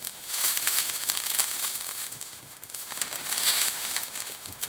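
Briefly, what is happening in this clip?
An armadillo digging into dry soil and leaf litter under a rock.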